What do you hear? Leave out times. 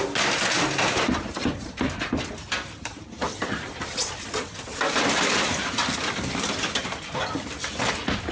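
Aluminum shake shingles being torn off a roof: irregular metallic clanks, scrapes and rattles, some sharp and loud.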